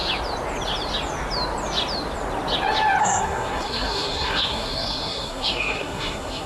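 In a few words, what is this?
tiger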